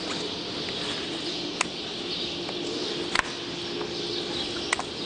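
Hoof knife working in the sole of a cow's claw, with a few sharp clicks as the blade catches the horn, over a steady hum and birds chirping in the background.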